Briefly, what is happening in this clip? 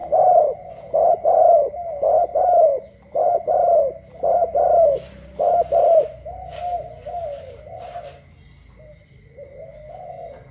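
Spotted dove cooing.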